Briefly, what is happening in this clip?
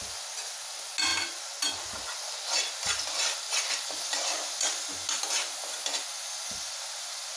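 Food frying in a pan with a steady sizzle.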